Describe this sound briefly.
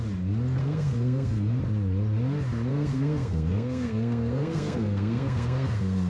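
Side-by-side UTV engine revving up and down in repeated throttle bursts.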